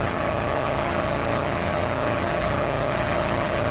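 A machine running steadily with a constant, even hum.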